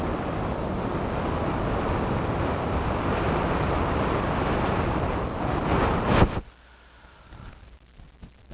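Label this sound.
rushing noise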